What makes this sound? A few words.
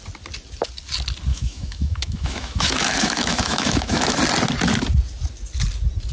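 packaging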